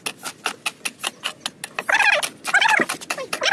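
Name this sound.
animal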